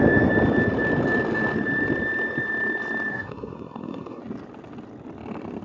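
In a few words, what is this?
wind noise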